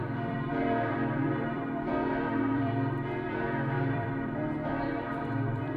dortmund, reinoldi church, outdoor place, evening bells - dortmund, reinoldi church, outdoor place, evening bells
on the windy place in front of the reinoldi church - the evening bells
soundmap nrw - social ambiences and topographic field recordings
reinoldi kirche, ostenhellweg, May 2010